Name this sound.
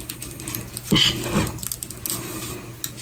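spoon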